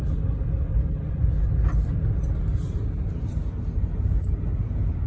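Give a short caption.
Steady low rumble of a vehicle driving on a packed-snow road, heard from inside the cab: engine hum and tyre noise, with a few faint ticks.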